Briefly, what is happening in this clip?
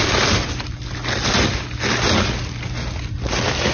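A Shih Tzu dog crinkling and tearing tissue paper with her mouth, in irregular bursts of rustling separated by short pauses.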